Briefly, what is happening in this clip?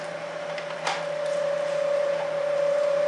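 Food processor's motor-driven citrus juicer running as orange halves are pressed onto the spinning reamer.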